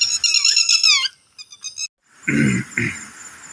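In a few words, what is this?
bird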